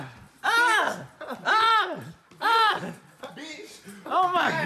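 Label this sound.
human voice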